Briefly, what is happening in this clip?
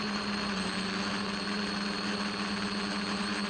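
Motor and propeller of a radio-controlled FPV aircraft, heard through its onboard camera in flight: a steady hum at an unchanging pitch with a thin high whine above it, at constant throttle.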